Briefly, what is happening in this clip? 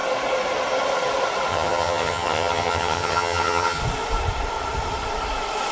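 Washington Metro 7000-series subway train pulling into an underground station. Its traction motors whine in several tones that fall slowly as it brakes. A low rumble from the wheels comes in as the cars run past.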